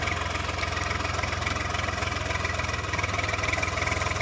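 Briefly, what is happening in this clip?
A tractor engine idling at a steady, unchanging pitch and level, with a strong low hum.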